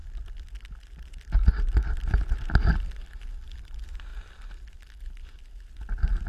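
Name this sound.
snowboard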